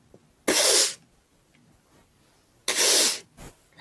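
A person sniffing in loudly through the nose while forcing air out of puffed cheeks: three short breathy bursts. This is the inhale-while-exhaling step of circular breathing, as practised for the clarinet.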